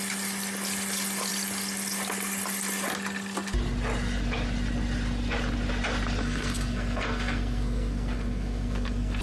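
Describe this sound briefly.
Tap water running into a kitchen sink while a sponge scrubs the sink's surface, over a steady low hum.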